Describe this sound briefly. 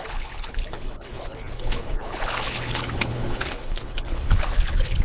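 Water splashing and sloshing in a plastic tub as hands scoop live bass out of it into a bag, with irregular splashes and drips.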